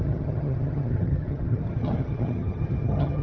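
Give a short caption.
Keio 9000 series electric train heard from on board: rolling rumble of wheels on rail.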